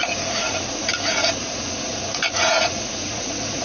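A spoon stirring and scraping stew in a metal pot on a cartridge gas camping stove, a few short scrapes and clinks over the burner's steady hiss.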